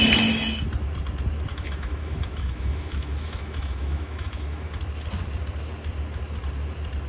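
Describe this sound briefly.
M29 Weasel tracked carrier with its Studebaker six-cylinder engine.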